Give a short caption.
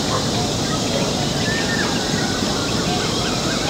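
Tropical dawn ambience: birds giving short scattered calls, with a quick run of repeated notes mid-way, over a steady high insect drone.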